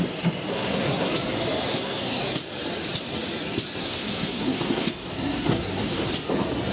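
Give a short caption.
Steam locomotive pulling away.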